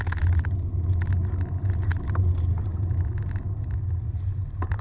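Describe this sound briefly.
Wind rumbling over a handlebar-mounted GoPro's microphone as a mountain bike rolls along, with frequent knocks and rattles from the bike and the loosely tightened camera mount.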